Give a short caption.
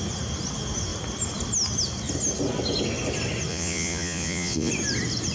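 Outdoor ambience of many small birds chirping and calling over a steady, high insect drone.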